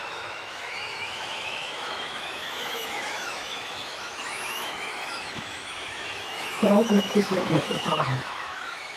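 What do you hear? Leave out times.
A pack of 1/8-scale electric on-road GT RC cars racing, their electric motors and drivetrains making high-pitched whines that overlap and rise and fall in pitch as the cars accelerate and brake through the corners.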